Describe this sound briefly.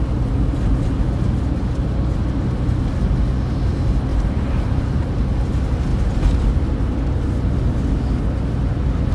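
Steady low rumble of a car driving on an open road, heard from inside the cabin: tyre and road noise with engine hum.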